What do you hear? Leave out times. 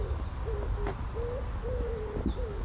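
A pigeon cooing.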